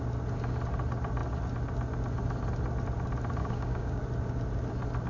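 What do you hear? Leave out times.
Magpie electric spinning wheel running steadily, its motor and whirling flyer giving an even hum.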